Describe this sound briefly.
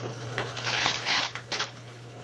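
Short bursts of rustling and scuffing, about three, as a person is seated in a patio chair and it is moved, over a steady low hum.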